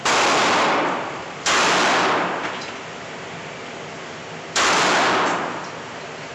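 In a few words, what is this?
pistol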